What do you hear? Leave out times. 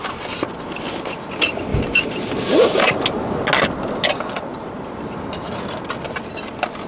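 Handling of a compact portable butane stove: its hard cylindrical carry case opened and the folding metal stove parts taken out and unfolded, giving scattered sharp clicks, clinks and knocks. A steady hiss runs underneath.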